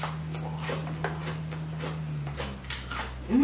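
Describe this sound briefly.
A person chewing a crunchy vegetable pod: a run of short wet crunches and clicks.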